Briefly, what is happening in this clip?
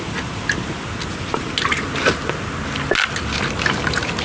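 Spinning rod and reel handled during a cast.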